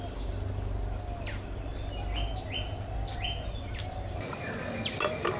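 Birds chirping and whistling over a steady high-pitched insect drone. The drone grows louder about three-quarters of the way through, and near the end a burst of quick, falling whistled notes comes in, one of them loud and sharp.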